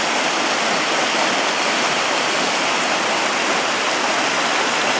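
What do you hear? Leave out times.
Steady rushing of flowing water, an even hiss with no rhythm.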